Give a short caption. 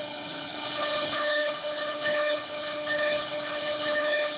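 CNC router spindle running at a steady high-pitched whine as its bit carves a relief pattern into a wooden board, with a hiss from the cutting.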